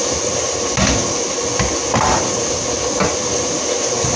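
Three sharp knocks of kitchen utensils against cookware, about a second apart with the middle one loudest, as a metal spoon is handled and set down on a tray, over a steady high hiss.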